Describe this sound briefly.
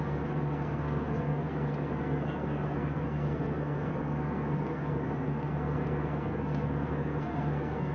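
Steady cabin drone of an Airbus A320-214 in cruise: engine and airflow noise with a constant low hum, unchanging throughout.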